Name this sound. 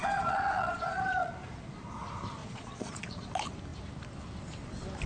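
rooster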